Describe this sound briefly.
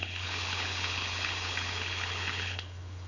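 Tauren rebuildable dripping atomizer firing during a draw: a click.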